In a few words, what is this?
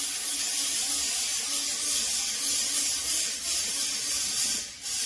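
hiss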